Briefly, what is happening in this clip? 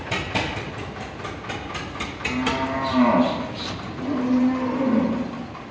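Cattle mooing.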